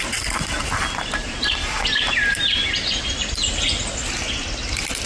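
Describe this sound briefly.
Wild birds calling in quiet bush.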